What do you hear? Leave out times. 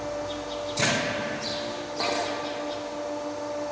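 Automatic silage bagging machine cycling.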